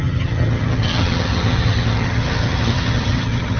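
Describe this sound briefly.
Hydraulic excavator's diesel engine running steadily while it digs.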